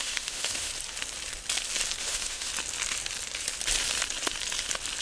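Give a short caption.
Hands squeezing and crushing blocks of reformed gym chalk: dense, dry crunching and crackling as the blocks crumble to powder, swelling and easing.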